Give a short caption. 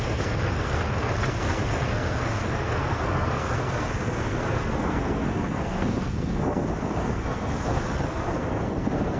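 Strong wind buffeting an action camera's microphone on a ski run: a loud, constant rush with a heavy low rumble.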